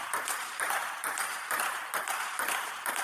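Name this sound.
ping-pong ball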